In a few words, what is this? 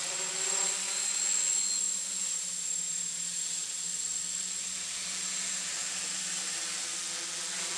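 drone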